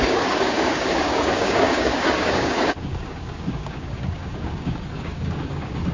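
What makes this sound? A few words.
rain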